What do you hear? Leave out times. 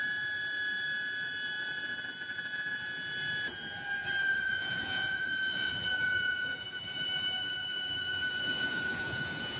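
Steel billet induction reheating furnace giving off a steady high-pitched whine over the noise of the mill machinery.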